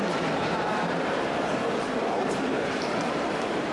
Voices, reverberation in Dome. Sony MS microphone, DAT recorder
Deutschland, European Union, 13 September, 10:13